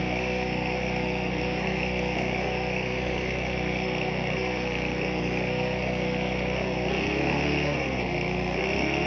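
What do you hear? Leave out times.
Briggs & Stratton lawn mower engine running steadily at speed. The engine was earlier run without oil and has a scored cylinder, burnt valves and a badly worn piston with a lot of side play.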